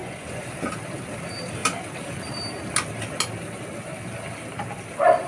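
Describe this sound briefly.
Wooden spatula stirring and lifting noodles in a frying pan, with a few sharp clicks against the pan over a steady rumble.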